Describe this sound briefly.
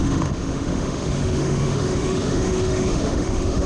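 Personal watercraft engine running at steady speed, holding one pitch, with wind buffeting the microphone and water rushing and spraying under the hull.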